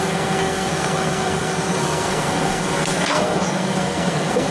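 Wheeled hydraulic excavator's engine running steadily as it works its boom and bucket to dig, with a couple of sharp knocks about three seconds in.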